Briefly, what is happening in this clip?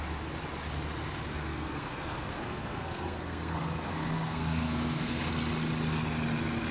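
1989 Ford F150's 4.9-litre inline-six engine running steadily.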